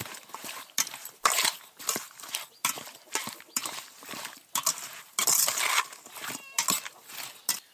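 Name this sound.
chicken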